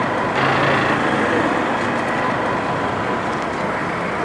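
Steady street traffic noise, with passing vehicles and engines running in the background.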